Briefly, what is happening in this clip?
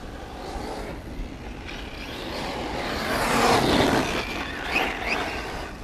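Radio-controlled off-road car driving around a dirt track.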